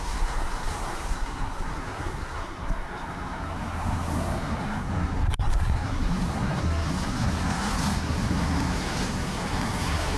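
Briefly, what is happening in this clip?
Road traffic: vehicles passing.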